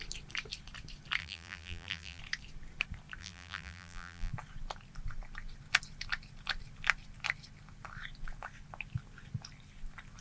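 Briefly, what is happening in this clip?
A cat eating wet cat food from a ceramic bowl.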